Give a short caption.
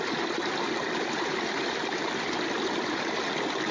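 Forest stream running: a steady, unbroken wash of flowing water.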